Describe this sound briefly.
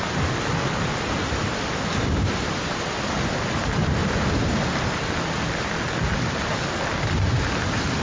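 Steady rain falls throughout.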